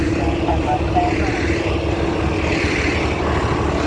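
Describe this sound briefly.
A city bus's engine running close by with a steady low rumble.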